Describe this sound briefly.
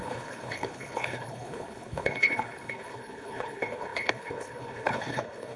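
TramCam camera trolley running along its line as the homemade winch reels it in.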